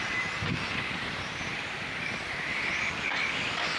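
Electric 1/10-scale RC touring cars running on an asphalt track: a thin whine from their brushless motors and drivetrains that comes and goes as the cars pass, with a few sharp clicks, the loudest about three seconds in.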